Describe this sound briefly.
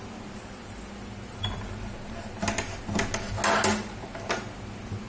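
Scattered clicks and knocks of handling.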